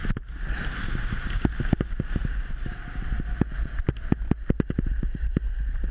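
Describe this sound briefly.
Skis or a snowboard hissing and scraping over packed snow on a downhill run, with irregular clicks and knocks from bumps. Heavy wind buffeting on the helmet-camera microphone adds a low rumble.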